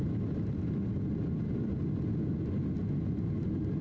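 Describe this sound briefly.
Boeing 767-300's twin General Electric CF6 turbofan engines at takeoff thrust, heard from inside the cabin: a steady loud roar and rumble as the jet rolls down the runway and lifts off.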